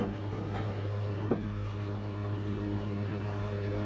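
A large box delivery truck's engine running close by, a steady low hum.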